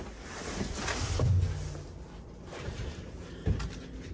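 Footsteps and light shuffling through debris on a littered floor, with two dull thumps, one about one and a half seconds in and one near the end.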